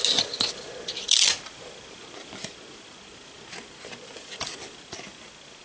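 Trading cards being handled, with one card slid across another: a short, loud swish about one and a half seconds in, then faint ticks and rustles.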